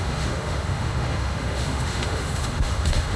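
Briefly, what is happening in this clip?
Indistinct murmur of voices over a steady low rumble.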